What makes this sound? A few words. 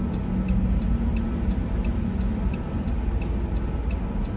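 hazard lights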